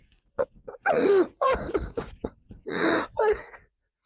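A young man laughing hard and breathlessly: short gasping catches, then high-pitched, wavering, squealing bursts of laughter, loudest about a second in and again about three seconds in.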